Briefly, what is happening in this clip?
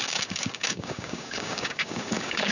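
Empty planters clinking and knocking against each other and a hard surface as they are picked up and set down.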